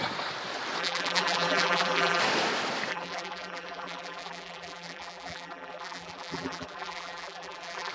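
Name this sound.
sea waves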